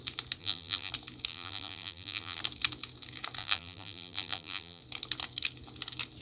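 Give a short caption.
Fireplace crackling.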